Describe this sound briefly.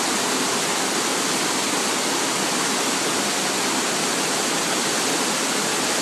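Fast-flowing mountain stream rushing and splashing over rocks and down a small cascade: a steady hiss of water with little deep rumble.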